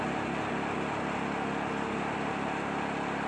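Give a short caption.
Predator 212cc single-cylinder four-stroke engine on a snowblower running with no choke in cold air, its carburetor fitted with an adjustable main jet; its speed shifts up and down in steps several times. It runs smoothly without choke, the sign that the adjustable main jet gives the mixture enough fuel for cold weather.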